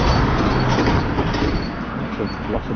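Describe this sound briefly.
Wind buffeting the microphone, with road traffic going by on the street.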